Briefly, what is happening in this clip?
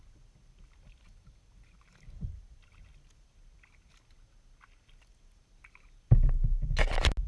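Kayak paddling on calm water: small drips and splashes from the paddle and water lapping at the hull over a low rumble.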